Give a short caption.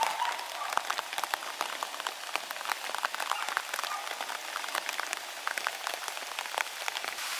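Steady rain falling, a hiss dotted with many sharp raindrop ticks close by.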